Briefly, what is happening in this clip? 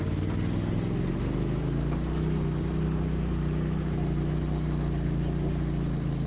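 Polaris RZR side-by-side's engine heard from the driver's seat.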